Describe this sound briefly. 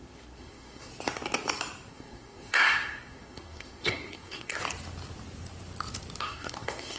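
Hands handling a plastic bottle and clear jelly-like slime.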